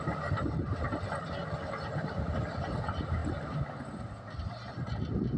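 Komatsu D61EX crawler bulldozer's diesel engine running steadily under load as the dozer reverses, with the clatter of its steel tracks.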